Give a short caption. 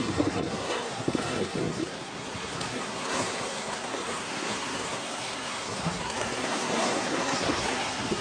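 Small sea waves washing in over granite rocks at the shoreline, a continuous splashing wash.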